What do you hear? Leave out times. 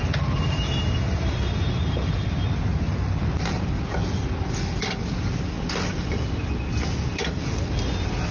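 Metal spatula clicking and scraping against a frying pan several times as an egg-white omelette with bread cooks.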